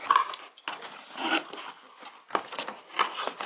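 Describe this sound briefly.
Cardboard box being opened by hand: a few faint clicks.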